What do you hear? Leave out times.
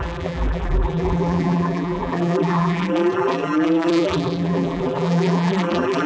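Tuned BMW M cars driving off in turn, their engines revving hard in repeated rising and falling sweeps.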